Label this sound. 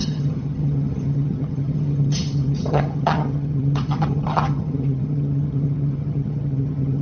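lab plasticware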